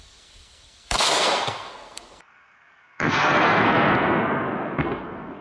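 Ruger 57 pistol firing a single 5.7x28mm round: a sharp report about a second in with a ringing tail. After an abrupt cut a second loud report follows, its long tail fading slowly.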